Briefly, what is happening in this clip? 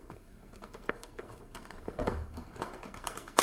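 Cardboard figure box and its clear plastic insert being handled: scattered light taps, clicks and scrapes.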